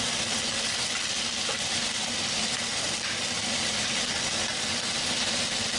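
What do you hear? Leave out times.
Raw beef slices and rice sizzling on preheated cast-iron sizzling plates.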